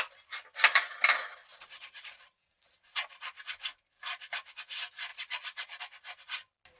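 Rusty, dirt-caked 1960s Structo pressed-steel toy dump truck handled and turned over in gloved hands: dry scraping and rubbing of rusted metal and grit. It comes in bursts, with a short pause about two and a half seconds in, then a quick run of short rubbing strokes.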